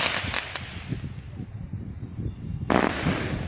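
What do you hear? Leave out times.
30-shot Gender Reveal Smoke Cake firework firing its smoke comets in several volleys.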